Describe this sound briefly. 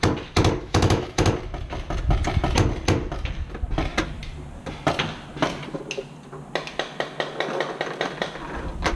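Paintball markers firing.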